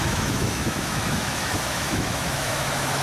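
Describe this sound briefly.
Diesel engines of articulated lorries, among them a Scania and a Renault T, running as the trucks drive past one after another, their low engine note changing as each goes by, over tyre and traffic noise.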